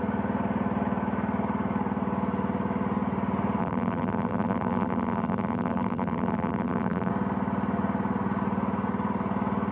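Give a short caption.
Small wooden boat's engine running steadily at an even speed, a continuous low drone that holds its pitch throughout.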